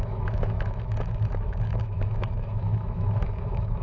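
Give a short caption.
Cyclocross bike being raced over a dirt trail: a steady loud rumble with constant rattles and clicks from the bike over rough ground.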